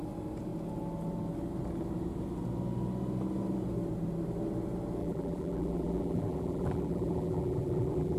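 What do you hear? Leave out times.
Car engine and road noise heard from inside the moving car's cabin.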